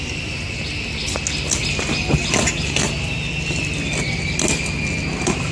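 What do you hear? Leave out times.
A steady, slightly wavering high insect drone, with scattered sharp clicks and crunches from a cleaver working through a large fish on a wooden block.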